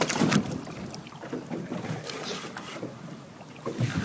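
Water sloshing and splashing against the side of a boat, with wind buffeting the microphone and a few light knocks.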